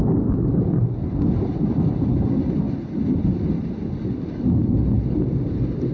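Loud thunder rolling in a long low rumble, swelling again about four and a half seconds in.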